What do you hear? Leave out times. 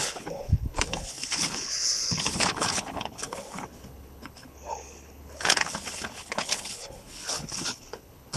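Irregular rustles and knocks of paper drawings and stiff boards being shuffled and moved about by hand.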